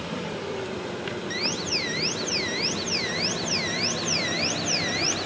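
Betterlink solar driveway alarm's siren warbling in repeated rising-and-falling sweeps, about two a second, starting about one and a half seconds in: the motion sensor has detected a car pulling up.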